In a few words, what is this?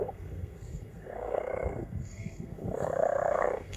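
kitten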